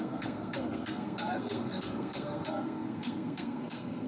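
Boondi being made: a ladle knocking on a metal perforated skimmer held over a kadhai of hot oil, in a fast steady beat of about three taps a second, knocking gram-flour batter through the holes into the oil.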